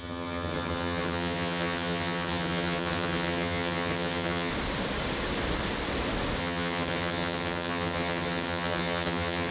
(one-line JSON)
{"title": "Wanli Dist., New Taipei City - Drainage channel", "date": "2012-06-25 17:53:00", "description": "Drainage channels of the nuclear power plant, Sony PCM D50 + Soundman OKM II", "latitude": "25.21", "longitude": "121.66", "altitude": "20", "timezone": "Asia/Taipei"}